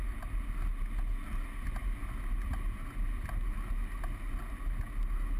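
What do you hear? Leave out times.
Steady wind rumble on the microphone of a bicycle-mounted camera while riding, mixed with the noise of road traffic in a road tunnel.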